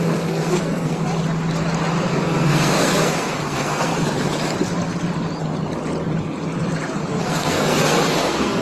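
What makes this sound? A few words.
jet ski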